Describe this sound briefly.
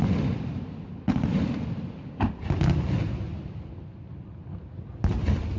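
Aerial firework shells from a Senatore Fireworks display bursting in steady succession.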